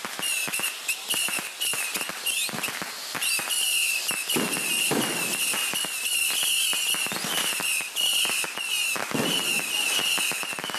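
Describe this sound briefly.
Fireworks crackling and popping in a rapid, unbroken stream, with a high whistle that keeps coming and going.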